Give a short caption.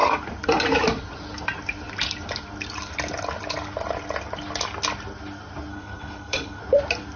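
A metal ladle knocking and scraping against a cooking pot of boiled beef in broth, in a string of irregular clinks and clanks.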